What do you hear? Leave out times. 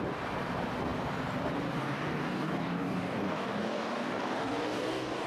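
ChS7 two-section DC electric locomotive hauling a passenger train approaching and passing close: a steady rumble of wheels on rails.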